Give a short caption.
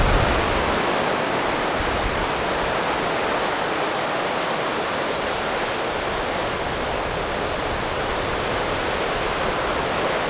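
River rushing over rapids.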